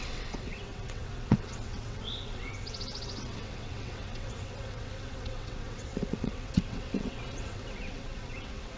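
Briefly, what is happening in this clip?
Honeybees buzzing steadily around an open hive as comb frames are handled.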